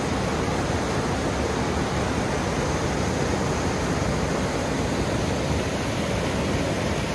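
Mountain creek rushing over boulders in small cascades: a steady, even rush of water.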